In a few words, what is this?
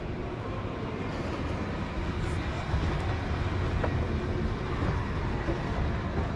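escalator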